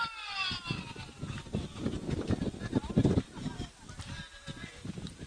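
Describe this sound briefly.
A distant voice calls out in one long cry falling in pitch, with a fainter call later, over a low, uneven rumble.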